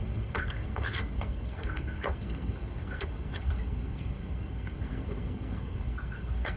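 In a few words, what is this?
CPU heatsink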